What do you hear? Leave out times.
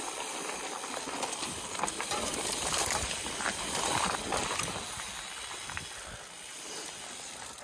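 Mountain bike rolling fast down a dirt trail covered in dry leaves: a steady hiss of the tyres over leaves and dirt, with scattered clicks and rattles from bumps.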